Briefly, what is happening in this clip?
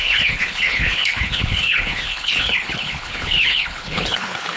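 A crowd of baby chicks peeping without pause in plastic transport crates: many short, high, falling chirps overlapping. Knocks and a thump of the crates being carried and set down.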